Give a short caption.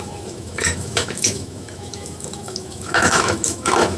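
Close-miked crunching and chewing of dry, crumbly white clay chips and powder.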